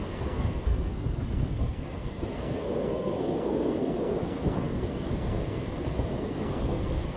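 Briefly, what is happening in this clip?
Ocean surf breaking and washing over a rocky shore, swelling and easing with each wave, with wind rumbling on the microphone.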